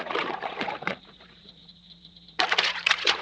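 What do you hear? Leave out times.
Water splashing and rushing, heard in several separate stretches that start and stop abruptly, over a faint steady hum.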